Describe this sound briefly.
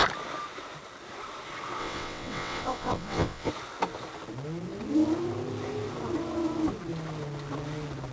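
Cabin noise of a small Hungarian Puli electric microcar driving over icy snow.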